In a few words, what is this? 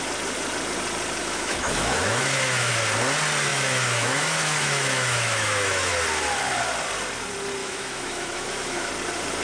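car engine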